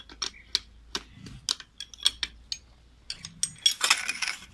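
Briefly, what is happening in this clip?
Metal clinks, taps and scrapes of a hand tool working on a sickle-bar mower's steel cutter bar. It is a string of sharp clicks.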